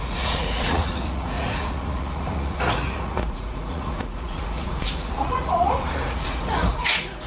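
Scattered short breathy vocal sounds and movement noises over a steady low hum, with a sharp loud burst near the end.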